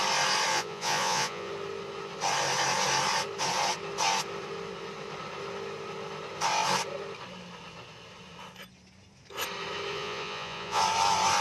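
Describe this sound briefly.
Motor-driven grinding wheel running with a steady hum while a steel knife blade is pressed against it in repeated strokes, each a loud grinding hiss of steel on the abrasive wheel.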